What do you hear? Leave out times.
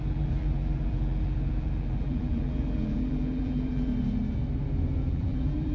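Car driving along a road: steady engine and road rumble.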